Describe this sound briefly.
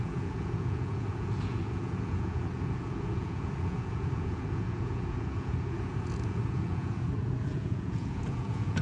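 Steady low rumble of running machinery.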